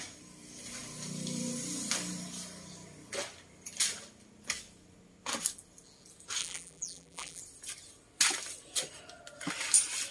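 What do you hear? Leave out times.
Hands handling a paper-wrapped foam bouquet core and small tools.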